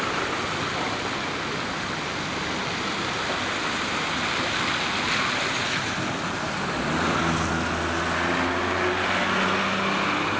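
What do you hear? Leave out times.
Outdoor traffic rumble with wind buffeting the microphone.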